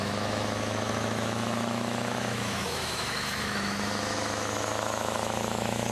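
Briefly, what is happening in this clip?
Scania trucks with open, straight-piped exhausts pulling away and accelerating through the gears, the engine note breaking and climbing again at each shift.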